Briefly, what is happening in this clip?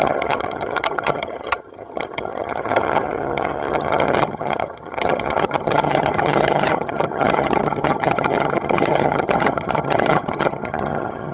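Mountain bike riding down a dry gravel trail, heard from a camera mounted on the handlebar: tyres crunching over gravel, with many rattles and knocks from the bike.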